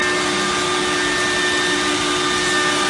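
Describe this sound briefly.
CNC router with a 6 kW HSD spindle cutting grooves in a particleboard panel: a steady spindle whine of several held tones over the rushing noise of cutting and dust extraction.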